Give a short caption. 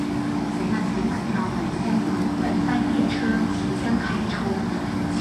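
East Rail electric train standing at a station platform with its doors open.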